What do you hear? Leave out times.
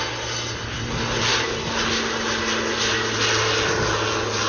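Twin turboprop engines and propellers of an Indonesian Air Force NC-212-400 landing.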